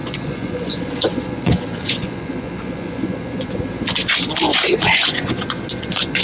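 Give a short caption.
Trading cards being handled and flipped by hand.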